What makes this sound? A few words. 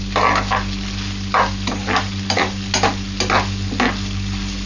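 frying pan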